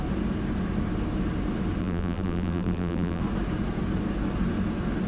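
Solaris Urbino 18 articulated city bus heard from on board while under way: steady engine and drive-axle running noise, deep and even.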